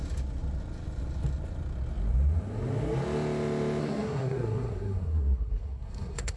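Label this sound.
van engine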